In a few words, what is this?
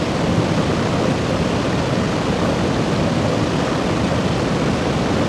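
stream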